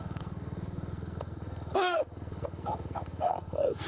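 GY6 scooter's single-cylinder four-stroke engine running with a rapid, even pulse, heard from the rider's seat.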